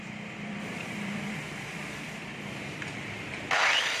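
A 1430 W electric circular saw switched on near the end, its motor starting with a sudden loud burst and a rising whine as it spins up, then running on. Before it, only a low steady hum.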